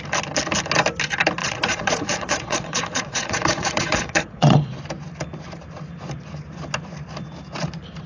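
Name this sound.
ratchet wrench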